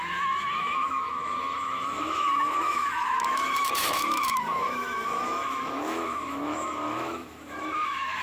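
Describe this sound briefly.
Car tyres squealing continuously as a car drifts, with the engine revving underneath.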